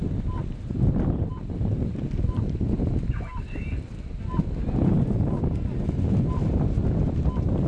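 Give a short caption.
Strong wind buffeting an outdoor microphone, a loud, uneven low rumble that rises and falls in gusts.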